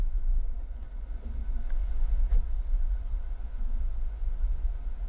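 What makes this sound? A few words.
car interior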